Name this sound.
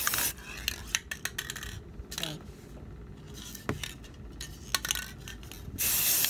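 spray paint can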